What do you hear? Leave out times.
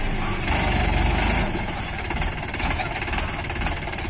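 Sonalika DI 47 RX tractor's three-cylinder diesel engine running with a steady clatter while working a trolley loaded with soil.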